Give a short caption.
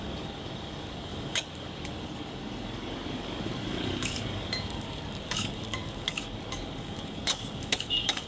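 Food sizzling on a flat-top griddle while a metal spatula scrapes and clacks against the steel plate.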